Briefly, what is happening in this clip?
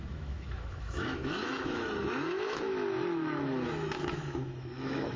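BMW M6 Gran Coupé's twin-turbo V8 revved hard while standing, through a loud custom Eisenmann exhaust: long revs rising and falling.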